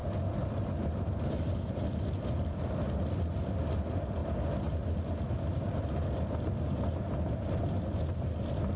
Recorded from inside a car going ~65MPH with a broken Skullcandy headset microphone. All windows were open.